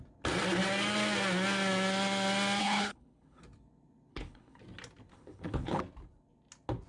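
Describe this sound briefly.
Kitchen knife chopping carrot on a cutting board and carrot chunks knocking into a blender jar, as carrot juice is prepared.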